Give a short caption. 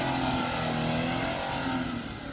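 Off-road vehicle's engine revving under load as it climbs a rock obstacle.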